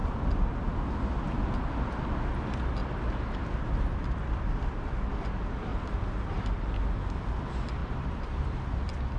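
Steady low outdoor rumble, with faint scattered ticks.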